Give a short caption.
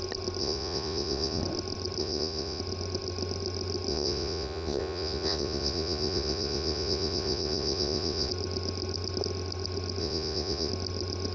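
Hard disk drive with a physically damaged disk assembly running.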